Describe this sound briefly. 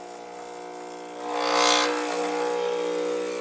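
Breville Barista Express's vibration pump humming as it pushes water through the portafilter for an espresso shot.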